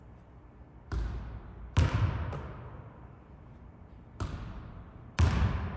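A basketball bouncing and striking hard surfaces in an echoing gymnasium: a few separate bangs, the loudest about two seconds in and again near the end, each ringing out in a long hall echo.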